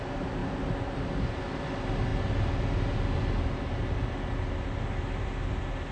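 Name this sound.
road traffic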